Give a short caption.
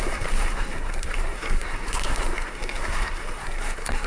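Wind buffeting a lavalier microphone on a cyclist riding an old trekking bike at a good pace: a steady low rumble, with several short sharp clicks and rattles along the way.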